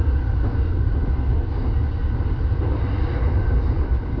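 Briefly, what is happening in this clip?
JR East Joban line electric commuter train running at speed, heard from inside the driver's cab: a steady low rumble of wheels on rail.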